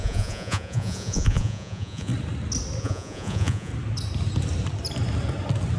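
A basketball being dribbled on a hardwood court, sharp bounces, with short high-pitched sneaker squeaks as the players cut and drive, over a steady low rumble.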